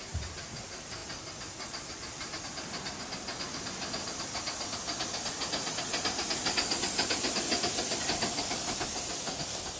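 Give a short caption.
Aster Gauge 1 live-steam Great Northern S-2 4-8-4 model locomotive running with a freight train.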